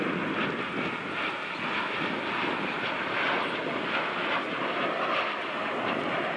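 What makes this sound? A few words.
jet aircraft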